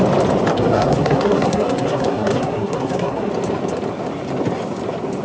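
Vehicle driving on a dirt road, heard from inside the cabin: steady tyre and road noise with scattered small clicks and rattles, easing gradually as it slows.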